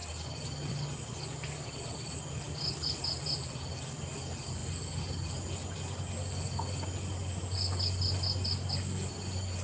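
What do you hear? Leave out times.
Night insects, crickets, chirping.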